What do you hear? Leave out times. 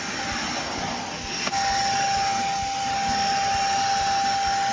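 Corded Beldray bagless vacuum cleaner running, with a steady high motor whine over the rush of air.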